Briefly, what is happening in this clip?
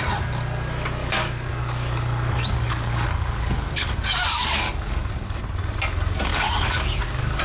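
A brand-new Ariens snowblower being pull-started over and over.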